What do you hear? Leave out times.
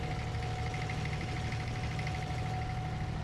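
An abra water taxi's diesel inboard engine running steadily with the boat under way, a constant whine riding above the low engine note.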